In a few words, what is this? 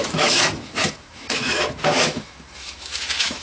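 hand plane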